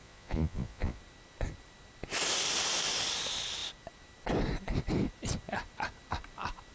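Soft scattered clicks, then a long breathy exhale about two and a half seconds in, followed by a run of short breathy puffs of quiet laughter into a headset microphone.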